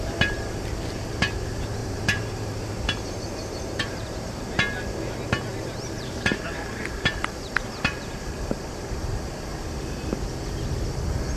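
Short, sharp chirps repeating roughly once a second, from an unseen small animal, over a steady low outdoor rumble. The chirps come closer together about two thirds of the way through.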